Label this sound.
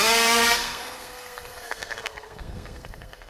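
RC car engine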